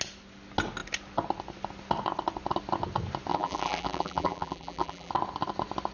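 Calcium carbide reacting on ice in a glass beaker: a few sharp clicks near the start, then fast, irregular crackling and popping as the carbide gives off acetylene and the gas burns in small flames among the ice.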